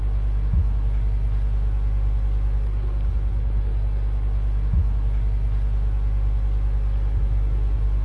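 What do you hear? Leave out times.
Steady low hum and rumble of a large hall's room tone heard through the chamber's sound system, with a faint high-pitched whine and a few faint knocks.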